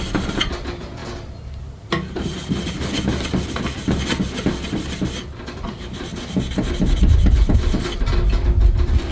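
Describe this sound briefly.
Red Scotch-Brite abrasive pad scrubbed by hand back and forth over the stainless steel sides of a portable charcoal grill: a light polish that puts a grain finish on the metal.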